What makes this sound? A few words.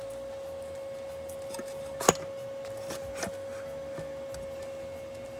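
camera handling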